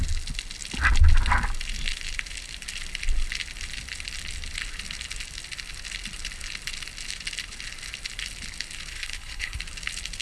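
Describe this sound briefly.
Underwater ambience picked up by a GoPro in its waterproof housing: a steady faint crackling hiss of fine ticks with a low water rush.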